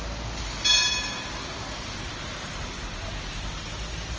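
Munich R2.2 low-floor tram rolling slowly into the stop with a steady low rumble. About a second in there is a brief, high ringing sound that fades quickly.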